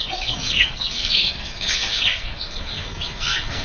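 A flock of caged parakeets chirping, with many short, quick chirps overlapping one another.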